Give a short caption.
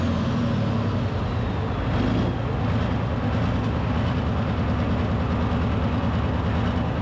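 John Deere Super Farm pulling tractor's turbocharged diesel engine at full power during a pull, heard from the driver's seat.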